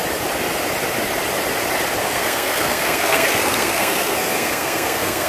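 Ocean surf breaking and whitewater washing through the shallows: a steady, continuous rush of water.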